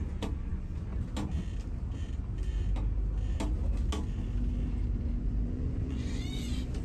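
A bus running on the road: a steady low engine rumble, with a few sharp knocks in the first half and a steady hum from about halfway. A brief high warbling sound comes near the end.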